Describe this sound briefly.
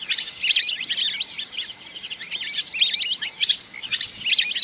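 Wild duck calls.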